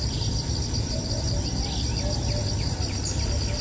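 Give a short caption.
Cicadas singing: a steady high-pitched buzz with a fast pulsing trill beneath it.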